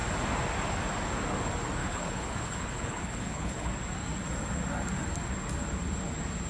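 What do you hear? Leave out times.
Steady low rumble of outdoor background noise, with a thin, constant high-pitched whine above it.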